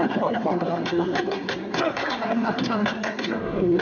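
A metal utensil tapping and scraping in a frying pan of eggs on a stove, many quick irregular clinks, over a woman's voice humming a wavering tune.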